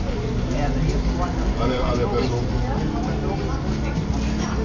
venders and visitors of the flea market at a snack stall talking about family problems, haggling etc.
the city, the country & me: august 22, 2010